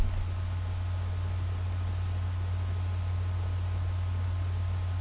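Steady low hum with faint hiss: the recording's background noise. A brief low thump comes just after the start.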